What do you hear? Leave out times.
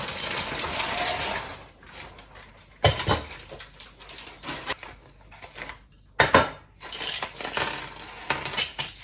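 A clear plastic bag rustling as it is pulled off, with the aluminium boom and elements knocking on a wooden worktop and metal U-bolts, nuts and a mounting bracket clinking as they are set down. The sound comes as separate knocks and clanks, between longer spells of rustling.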